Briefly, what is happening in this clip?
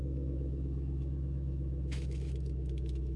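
Car engine idling steadily, heard from inside the cabin.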